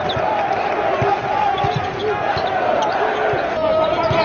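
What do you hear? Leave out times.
Basketball game sounds in a large arena: the ball bouncing on the hardwood and sneakers squeaking on the court, over the hum of a crowd.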